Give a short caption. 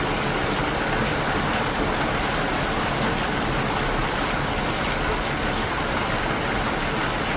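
Steady rainfall: an even, continuous hiss of rain with no breaks or single events.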